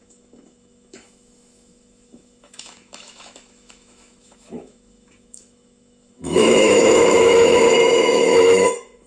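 A man's long, loud burp lasting about two and a half seconds, starting about six seconds in, brought up by gulping carbonated Coca-Cola.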